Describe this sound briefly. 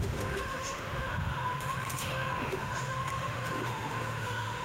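A hand scraping and scooping the flesh out of a hollowed raw pumpkin, with scattered small clicks and crackles over a steady faint hum.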